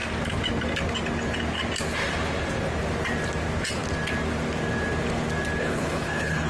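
A motor running steadily with a low hum, joined about three seconds in by a short high beep repeating at an even pace. A few sharp clicks are heard in the first half.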